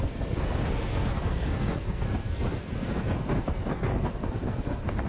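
Camouflage net stretched over a moving car's roof flapping hard in the wind: a rapid, irregular clatter over heavy wind rumble on the microphone.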